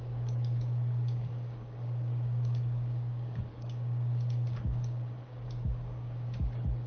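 Scattered clicks of a computer mouse and keyboard, one every second or so, over a steady low hum.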